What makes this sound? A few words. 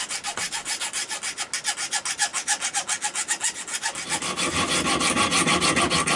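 file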